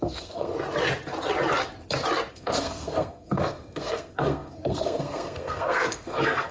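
A spoon stirring thick yogurt and spice marinade around a non-stick pan: repeated scraping strokes with a few sharper knocks against the pan.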